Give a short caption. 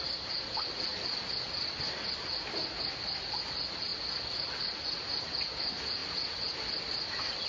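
Crickets chirping in a continuous high-pitched trill over a steady hiss, with scattered faint ticks.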